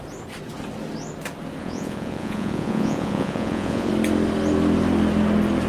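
A motor vehicle engine running steadily, growing louder from about one and a half seconds in and holding near its loudest toward the end, with a few short high chirps over it.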